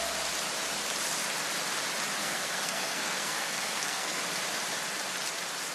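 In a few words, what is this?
song outro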